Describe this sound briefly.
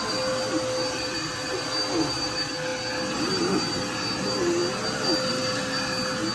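Small red bagless upright vacuum cleaner running steadily as it is pushed back and forth over rugs, a constant motor whine with a fixed high pitch.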